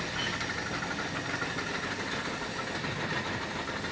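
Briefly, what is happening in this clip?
Steady running noise of factory machinery.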